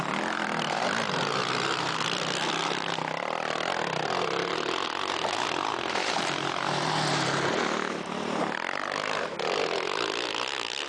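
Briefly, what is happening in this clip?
Sport quad (ATV) engines revving hard, the pitch rising and falling with the throttle as the quads ride over a dirt jump.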